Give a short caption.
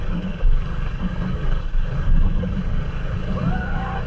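Bajaj Pulsar NS200 motorcycle's single-cylinder engine running at low speed over a rough, rocky dirt track, with an uneven low rumble of wind and bumps on the microphone.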